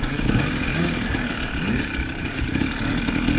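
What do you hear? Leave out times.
Two-stroke dirt bike engine running at low speed on a trail, with the pitch rising a few times as the throttle is opened. A couple of sharp knocks come through as well.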